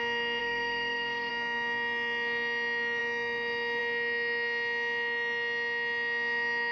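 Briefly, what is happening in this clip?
Sentry 15V2T two-tone outdoor warning siren sounding a steady, unchanging tone, its pitch holding level throughout.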